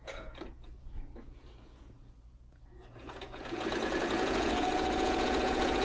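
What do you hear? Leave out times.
White 173 sewing machine stitching a seam in three runs.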